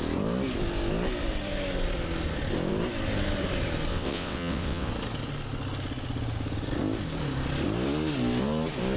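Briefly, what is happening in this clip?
KTM dirt bike's engine revving while it rides, its pitch climbing and dropping back again and again as the throttle is opened and closed.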